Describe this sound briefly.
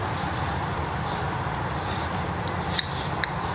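Steady city street ambience with a low rumble and a few faint scattered ticks.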